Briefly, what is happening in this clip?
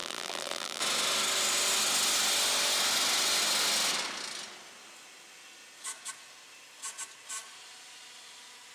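Small concrete block machine's electric vibration motors shaking the steel mould full of concrete mix, compacting it into blocks: a loud, steady mechanical noise with a low hum.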